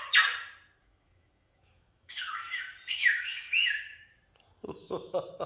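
African grey parrot calling. Harsh squawks at the start give way to a few calls that each fall in pitch. Near the end comes a quick run of short clipped 'ah-ah-ah' sounds, like a laugh.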